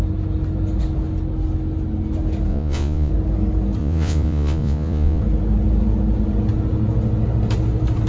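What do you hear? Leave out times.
Inside a Volvo B7RLE bus under way: the steady low rumble of its rear-mounted six-cylinder diesel and the road.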